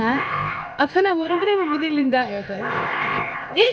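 A donkey braying in several long, drawn-out cycles that rise and fall in pitch.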